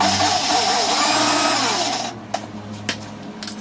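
Electric mixer grinder (mixie) run in one short burst of about two seconds for a coarse grind of the coconut mixture, starting suddenly and stopping again. A few clicks of the jar being handled follow.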